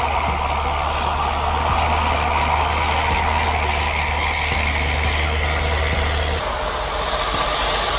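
Rotary snowplow train at work, pushed by locomotives: a steady heavy engine drone under a loud rushing noise. The low drone drops away about two-thirds of the way through.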